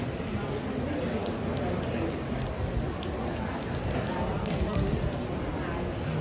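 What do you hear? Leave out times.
Steady rain falling and dripping, with indistinct voices of people in the background and occasional small clicks of drops.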